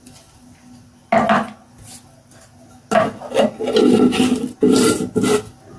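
Kitchen utensils and containers being handled on a counter: one sharp knock about a second in, then a run of clattering knocks from about two and a half seconds in.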